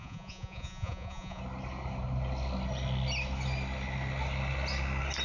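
Birds chirping outdoors in scattered short calls, over a steady low background hum that grows louder toward the end.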